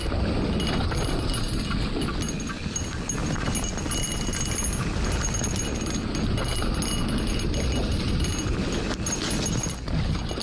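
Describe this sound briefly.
Santa Cruz Heckler mountain bike riding fast down a wet gravel trail: a steady rush of tyre and trail noise with frequent knocks and rattles as the bike bounces over the bumps.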